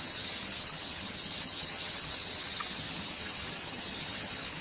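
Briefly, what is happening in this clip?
Cicadas in a dense, steady, high-pitched chorus.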